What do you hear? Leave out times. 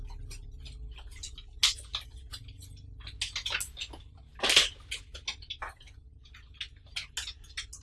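Irregular small clicks and ticks over a low rumble and a faint steady hum.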